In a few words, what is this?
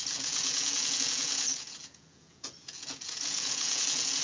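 sewing machine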